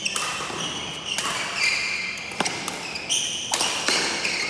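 Badminton rally on a wooden indoor court: sports shoes squeak on the floor again and again in short high-pitched chirps. A few sharp racket strikes on the shuttlecock fall in the second half, in the echo of a large hall.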